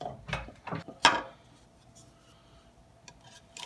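Handling sounds as a silicone pot holder and a wooden bowl are fitted by hand over a wooden jam chuck on a lathe that is not running: a few short rubbing, scraping touches in the first second and a half, then only faint light taps.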